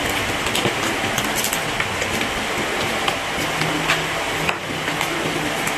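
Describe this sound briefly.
Plastic spoons and forks clicking and scraping against cardboard meal boxes and plastic cups during a meal, a string of irregular sharp clicks over a steady background hum.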